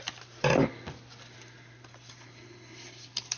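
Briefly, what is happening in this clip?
Paper and cardstock being handled on a cutting mat: a few scattered light taps and clicks.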